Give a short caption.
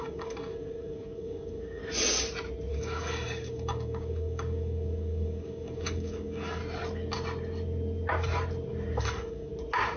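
Chef's knife slicing chicken sausage on a cutting board: soft, irregular cutting strokes.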